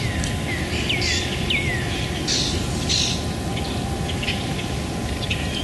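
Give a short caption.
Wild birds calling in a spring wetland: many short, falling chirps and a few brief whistles, over a steady low background rumble.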